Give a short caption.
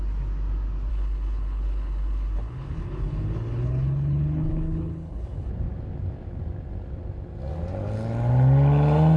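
Audi RS 4 Avant's 2.9-litre twin-turbo V6 with sports exhaust.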